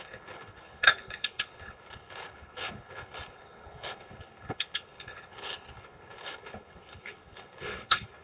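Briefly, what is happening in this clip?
Scattered sharp metallic clicks and clinks of a wrench and socket on the clutch pressure-plate bolts as they are torqued up to 25 lb ft, some in quick pairs.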